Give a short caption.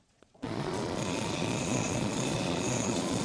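Benchtop oscillating edge belt/spindle sander running steadily as a wooden template is sanded against it, with a faint motor hum under the sanding.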